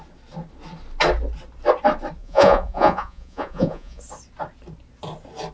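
Blue painter's tape being pulled from the roll and pressed and rubbed down over a white plastic dollhouse kitchen piece, with irregular knocks and rubs of handling; the loudest knocks come a little over a second in and near the middle.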